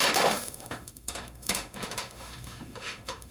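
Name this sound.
grill grate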